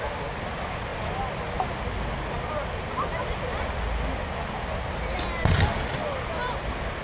Cabourg - Fireworks on the beach